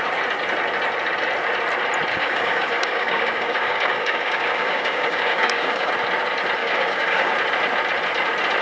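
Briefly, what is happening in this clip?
Waterjet-propelled coast guard patrol vessel running under power.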